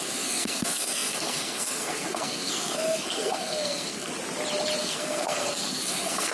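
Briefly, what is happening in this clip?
Pond water sloshing and trickling as a cast net is hauled in by its rope and drawn out of the water, with a few sharper splashes and drips scattered through.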